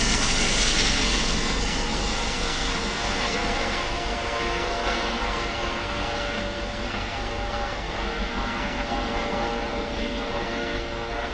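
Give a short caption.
Airbus Helicopters AS365 Dauphin twin-turbine helicopter lifting off and climbing away: rotor noise with a steady whine.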